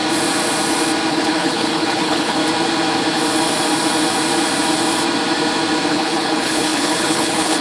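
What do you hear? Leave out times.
Gravity-feed airbrush spraying paint.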